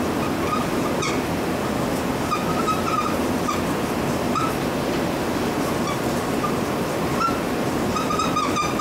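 Dry-erase marker squeaking on a whiteboard as words are written: short, high squeaks scattered through, with a quick run of them near the end.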